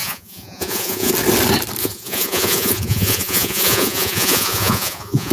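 Clear plastic wrapping crinkling as it is handled and pulled about, starting about half a second in and going on irregularly.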